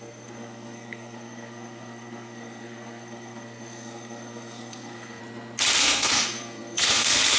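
IBM Selectric II golf-ball typewriter, freshly repaired, with its motor humming steadily; about five and a half seconds in, typing starts: a short burst of rapid typeball strikes, a brief pause, then a fast clattering run of keystrokes.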